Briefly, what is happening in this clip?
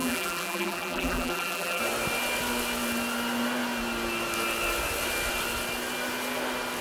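ProTeam upright commercial vacuum cleaner running steadily with a high motor whine as it is pushed back and forth, pre-vacuuming a soiled carpet.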